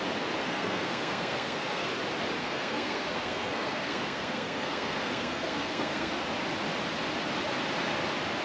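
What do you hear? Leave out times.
Steady wash of sea surf breaking and running over a rocky, pebbly shore.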